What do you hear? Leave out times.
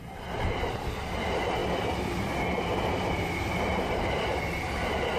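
Japanese level-crossing warning bell ringing in a steady repeating clang while E235 series Yamanote Line electric trains pass.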